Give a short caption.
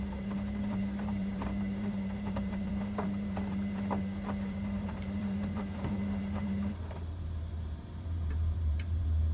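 Hoover Vision Dynamic front-loading washing machine (DYNS 7144 DIX) tumbling its main wash.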